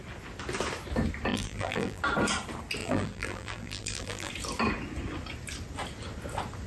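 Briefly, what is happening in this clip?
Two people eating: irregular wet chewing and mouth sounds, with spoons and chopsticks clicking and scraping against a frying pan and bowls.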